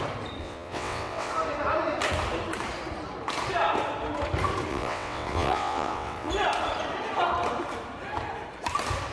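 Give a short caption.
Badminton rackets striking shuttlecocks in doubles rallies across several courts: sharp cracks at irregular intervals, echoing in a large sports hall, over indistinct chatter of players.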